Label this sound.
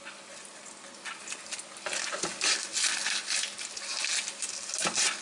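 seaweed sheet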